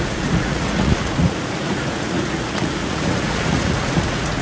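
Hurricane Harvey's lingering wind and rain: a steady rush of wind and rain with gusts buffeting the microphone in a low, uneven rumble.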